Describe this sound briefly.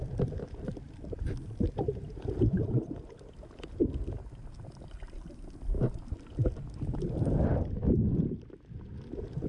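Muffled underwater noise heard through a GoPro's waterproof housing: water rushing and gurgling around the camera as it moves, with small knocks and clicks, swelling and fading unevenly.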